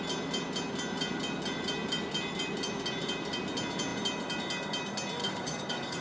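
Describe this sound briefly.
Railroad crossing bells ring steadily with an even, rapid repeat as a passenger train approaches.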